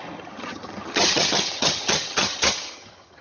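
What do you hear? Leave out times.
AR-style carbine firing single semi-automatic shots, each with a short echo.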